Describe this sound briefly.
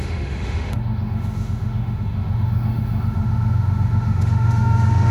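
Freight train noise: double-stack well cars rolling past.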